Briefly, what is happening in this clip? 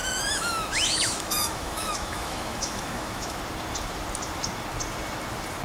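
Birds chirping.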